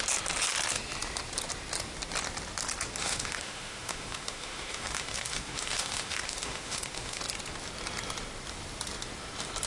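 Plastic packaging crinkling and crackling as a bag of MOSFET component tubes is handled, in irregular crackles with a louder burst about half a second in.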